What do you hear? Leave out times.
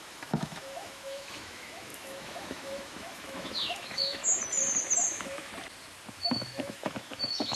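Birds chirping and calling, with scattered sharp knocks and clicks.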